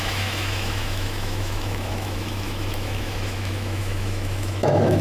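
Coconut milk pouring from a measuring jug into a hot pan of frying vegetables: a steady hiss of liquid filling the pan. One sharp thump about four and a half seconds in.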